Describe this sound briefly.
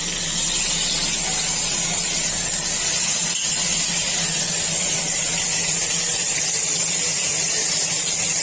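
Flour-coated Bombay duck (bombil) fish shallow-frying in hot oil in a pan.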